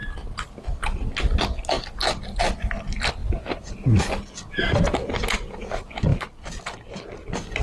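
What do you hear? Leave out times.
Close-miked chewing as a man eats okra dipped in soy-calamansi dipping sauce: many short, irregular wet clicks and crunches from the mouth.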